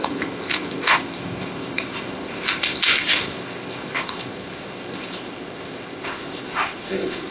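Maltese dog on a leash moving along a carpeted hallway: scattered short, sharp clicks and rustles, bunched about a half and two and a half seconds in.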